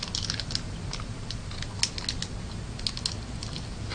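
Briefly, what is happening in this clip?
Plastic candy wrapper crinkling and crackling close to the microphone as it is handled and opened, in a quick run of irregular sharp clicks.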